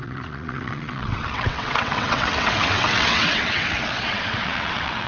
Soundscapes > Urban
Car passing Recording 29
Road, Cars